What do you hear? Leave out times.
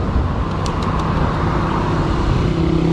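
Road traffic.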